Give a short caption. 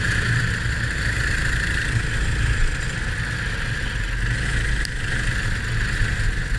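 Sealed Predator single-cylinder go-kart engine running at racing speed, heard close up from on board.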